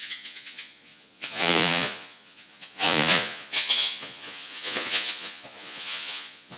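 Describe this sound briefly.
Plastic packaging and bubble wrap being cut with a box cutter and pulled open by hand, crinkling and rustling.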